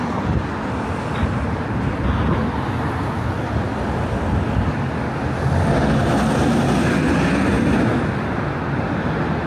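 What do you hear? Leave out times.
City street traffic noise.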